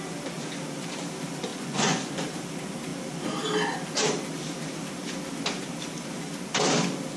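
A few scattered knocks against quiet room tone as someone moves about a kitchen, the loudest a sharp knock with a brief ring about six and a half seconds in, a cupboard- or door-like bang. A faint voice is heard briefly near the middle.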